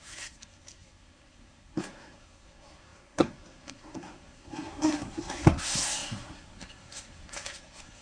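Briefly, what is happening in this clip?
A stack of card-game cards being handled: fanned, slid against one another and tapped, giving faint, scattered clicks and rustles.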